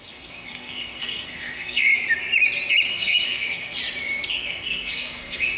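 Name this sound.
bird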